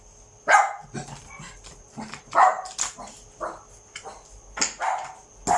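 A dog barking, about five single barks spaced irregularly a second or so apart. Light clicks of playing cards being handled on the table come between the barks.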